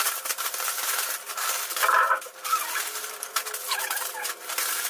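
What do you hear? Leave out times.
Plastic snack packets crinkling and rustling as they are picked up and handled.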